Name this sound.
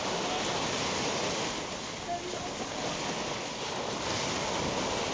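ocean waves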